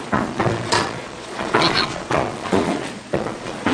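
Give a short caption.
Irregular footsteps, scuffs and knocks on stone as someone moves through a narrow stone passage, mixed with camera handling knocks.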